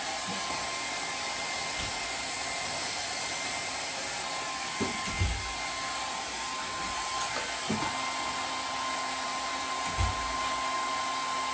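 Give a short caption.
Heat gun blowing steadily with a constant whine.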